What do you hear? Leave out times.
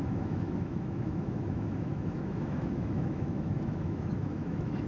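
Cabin noise of a Boeing 777-200ER with GE90 engines on final approach: a steady low roar of engines and airflow.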